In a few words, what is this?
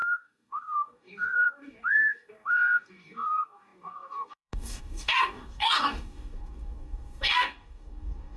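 whistle, dog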